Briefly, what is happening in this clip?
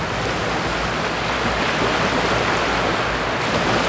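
Small waves of the incoming tide washing in over a flat, shallow sandy beach: a faint, steady hiss of water.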